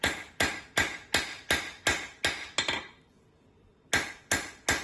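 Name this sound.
hammer on anvil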